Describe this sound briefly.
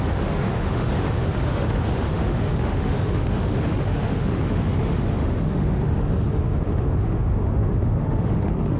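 Saturn V rocket at liftoff.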